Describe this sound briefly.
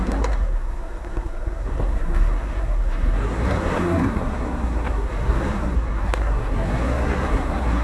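Engine of a lifted off-road 4x4 SUV labouring through deep snow.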